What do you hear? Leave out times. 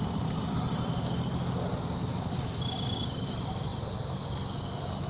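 Crickets trilling steadily, a thin high continuous note, over a low steady rumble.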